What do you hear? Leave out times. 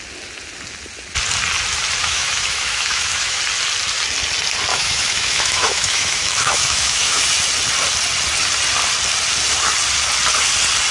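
Lamb offal, potatoes and onions sizzling in a saj pan over a wood fire. The sizzle steps abruptly louder and quieter several times. In the last part wooden spatulas stirring the food make scattered clicks.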